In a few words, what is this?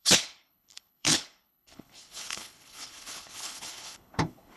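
bangs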